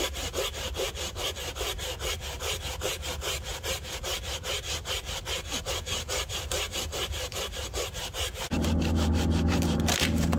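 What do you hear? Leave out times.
Small folding hand saw cutting through a dry, barked log in steady, even back-and-forth strokes.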